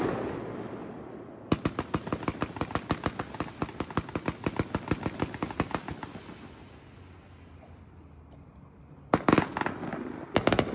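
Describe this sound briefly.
A 93-shot, 500-gram consumer fireworks cake, World Class Buck Wild, firing. Two sharp bangs open it.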